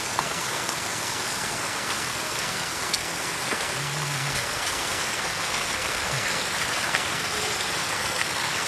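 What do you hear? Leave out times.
Steady rush of shallow floodwater running over mud and grass.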